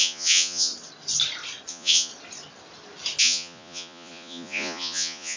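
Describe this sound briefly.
Water thrown from a mug splashing onto a tiled window sill in a series of short splashes.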